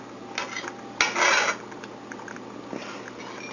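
Metal spoon stirring and scraping in a metal saucepan, with faint clinks and one louder scrape near the middle.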